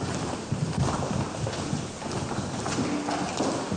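Footsteps and light knocks on a wooden stage floor, with shuffling and faint murmuring, as performers move into place.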